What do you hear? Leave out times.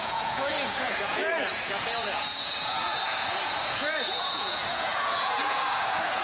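Basketball bouncing on an indoor court amid a steady hubbub of voices from players and spectators, echoing in a large sports hall.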